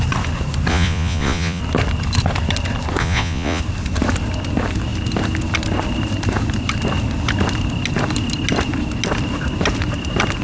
R. do Monte da Poça, Portugal - sound walking the dog
Braga, Portugal, 9 August 2022, 21:40